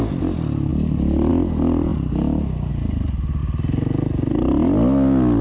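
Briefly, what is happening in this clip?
Rally motorcycle engine revving up and down over and over.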